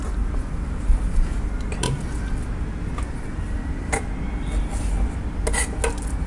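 Kitchen knife slicing a raw fish fillet on a wooden cutting board, the blade clicking sharply against the board three or four times, over a steady low hum.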